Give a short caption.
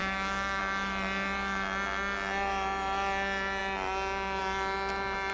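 RC plane's .51 glow (nitro) engine running in flight, its pitch wavering as the plane manoeuvres.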